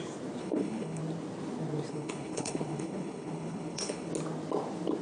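Scattered sharp clicks and smacks from a person signing silently: hands meeting each other and the body, and lip and mouth noises. The loudest comes about half a second in, and a quick cluster of four or five follows near the end, over a faint steady low hum.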